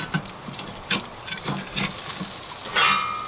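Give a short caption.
Metal spatula scraping and clicking against a kamado grill's steel cooking grate as a smoked pork shoulder is pried loose.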